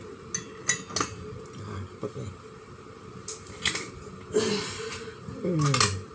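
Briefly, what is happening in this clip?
Scattered metallic clicks, clinks and short scrapes from hands working a circular saw's blade, arbor bolt and wrench during a blade change.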